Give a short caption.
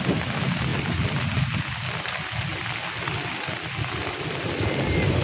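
Heavy rain falling steadily.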